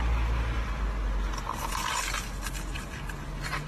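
Crunchy bites into a fried, potato-coated Korean corn dog, the crisp crackling clustered about two seconds in, over a steady low rumble in a car's cabin.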